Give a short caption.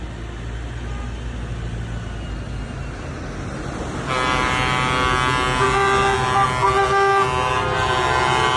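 A convoy of trucks and vans drives past with engine and tyre noise.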